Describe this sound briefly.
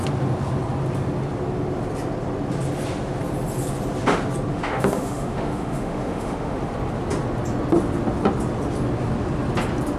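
Steady low hum of the ferry's machinery, with a few light clicks and knocks of tableware as a ceramic udon bowl and wooden chopsticks are handled and set on a counter.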